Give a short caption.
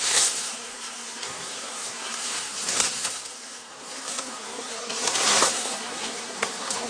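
Night-time insects buzzing in a steady drone.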